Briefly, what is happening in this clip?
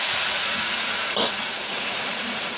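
Sweet potato pieces sizzling as they fry in a metal pan while being stirred.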